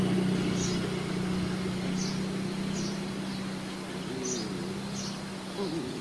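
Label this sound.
bird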